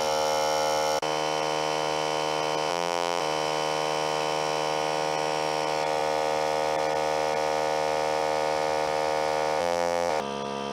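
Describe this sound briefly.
Central Pneumatic 3-gallon oilless hot dog air compressor running its break-in with the regulator open, so the pump blows air through freely.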